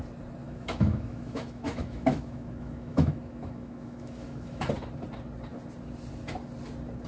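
Scattered knocks and thumps of a freezer door and plastic storage containers being handled and put away, the loudest a little over half a second in and about three seconds in, over a steady low hum.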